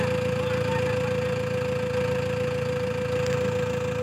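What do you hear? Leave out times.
Mahindra Arjun tractor's diesel engine pulling a loaded sugarcane trailer.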